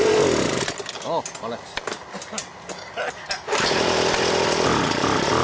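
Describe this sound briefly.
Jet kart's gas turbine engine.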